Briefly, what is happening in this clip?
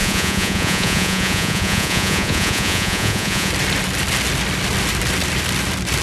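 Heavy rain on a moving car's roof and windshield, heard from inside the cabin, with the noise of tyres on the flooded road. It is a steady, even hiss with no breaks.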